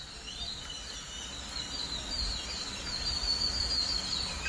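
Outdoor ambience: birds chirping in faint, high, sliding notes over a steady low rumble.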